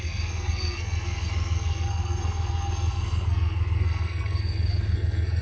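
Train running on the rails, heard as a deep, steady rumble.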